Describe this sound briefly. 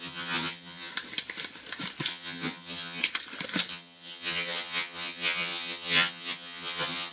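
Packing material crinkling and tearing as a wrapped can is unpacked by hand.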